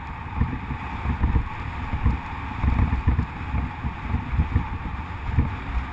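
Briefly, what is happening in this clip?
Mountain bike riding along a rough gravel and dirt track: tyres rolling over the stones with a constant run of irregular knocks and rattles from the bumps, under a steady rush of wind and rolling noise.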